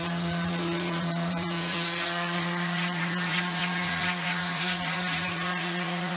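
Bosch orbital sheet sander running steadily against bare wood, its motor humming over a scratchy rubbing of sandpaper on a door stripped of paint. Near the end its pitch drops as it is lifted off the wood.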